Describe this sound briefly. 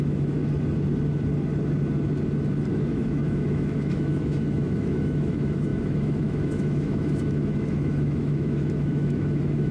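Boeing 737-800's CFM56-7B turbofan engines running at low taxi thrust, heard from inside the cabin over the wing: a steady low hum with a faint higher whine, unchanging throughout.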